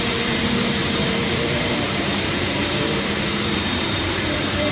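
PE/PP rigid plastic pelletizing machine running: a steady, even mechanical noise with a thin high whine.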